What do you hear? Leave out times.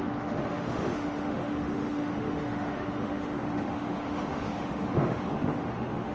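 Harbour ambience: wind buffeting the microphone over a steady low hum from a ship's engine across the water.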